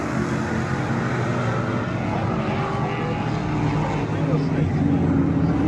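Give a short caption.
A pack of modified race cars lapping a paved oval, their engines swelling and fading in waves as the cars come down the straights and go through the turns.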